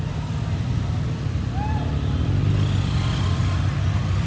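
Engines of motorcycles and Can-Am Spyder three-wheelers riding slowly past in a line. They make a low, steady rumble that grows louder near the end.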